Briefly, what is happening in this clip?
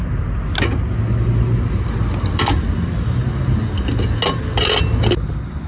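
A few sharp clinks of hard objects knocked together.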